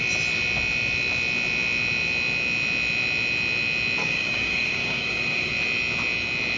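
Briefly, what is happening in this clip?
Homemade air compressor built from a Bristol hermetic refrigeration compressor, running with a steady high-pitched whine while pumping air into a car's AC system at about 200 psi.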